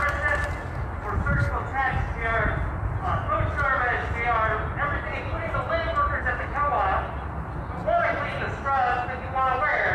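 Indistinct talking, with voices that cannot be made out, over a steady low rumble.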